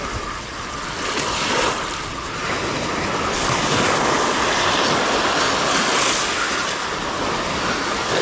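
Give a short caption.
Small waves breaking and washing up on a sandy beach, swelling and fading in turn.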